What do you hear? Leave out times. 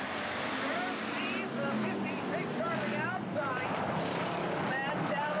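Engines of dirt-track hobby stock race cars running steadily at speed as the field goes around, with a voice over the track's public-address loudspeakers throughout.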